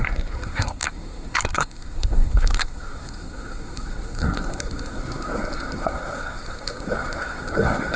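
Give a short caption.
Water sloshing and gurgling close to the microphone.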